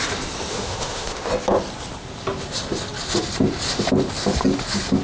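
A cloth wiping a cast-iron hand-plane frog clean by hand. There is a sharp knock about one and a half seconds in, then a quick run of short, light knocks as the metal part is handled against the wooden workbench.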